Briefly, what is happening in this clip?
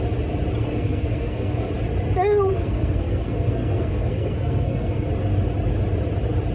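Kitten meowing.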